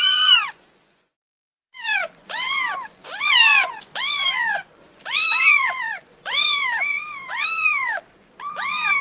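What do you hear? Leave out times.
Kitten meowing over and over.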